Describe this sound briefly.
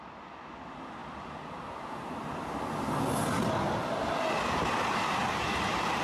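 Freight train of hopper wagons passing through a station at speed.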